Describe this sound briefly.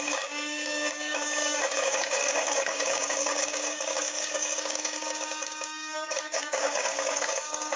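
BlendyGo 3 portable blender switched on: two short clicks.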